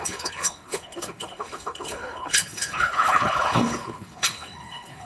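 Digging sounds: many short knocks and scrapes of soil and bedding being dug and clawed at by terriers and people, with short animal calls among them.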